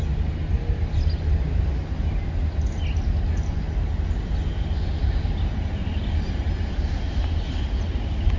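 Outdoor ambience: a steady low rumble, with birds chirping now and then and a few sharp clicks near the end.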